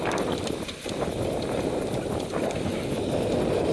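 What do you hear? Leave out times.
Wind buffeting the bike-mounted camera's microphone, mixed with mountain bike tyres rolling over a sandy dirt track, with a few sharp clicks and rattles. The rushing noise grows steadily louder.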